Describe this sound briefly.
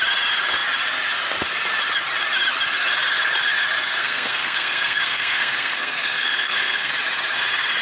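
Electric scale RC off-road car's motor and gears whining steadily, with a high, slightly wavering tone over a hiss.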